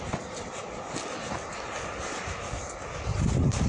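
Footsteps on a concrete paving-block sidewalk, a few sharp clicks over a low hiss. About three seconds in, a loud, uneven low rumble on the microphone takes over.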